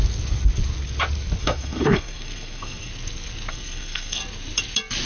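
Floured venison shank discs sizzling as they sear in bacon fat in a Dutch oven, with sharp clicks and scrapes of tongs as the pieces are turned and lifted out.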